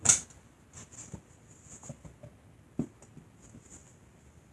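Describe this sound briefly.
Soft handling sounds of a baby bottle and a baby doll.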